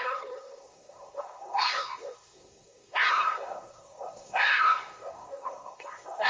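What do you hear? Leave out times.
Red fox calling.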